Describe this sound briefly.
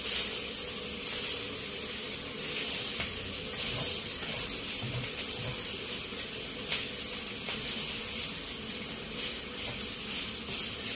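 Cold leftover rice sizzling as it fries in a pan on a gas burner, a steady hiss with small ticks and scrapes as a spatula stirs and turns it.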